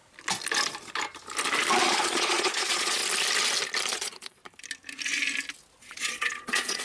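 Boiled snails and their cooking water poured from a clay pot into an aluminium basin: shells clattering on the metal with splashing water. One long pour of about four seconds, then a few shorter rattles.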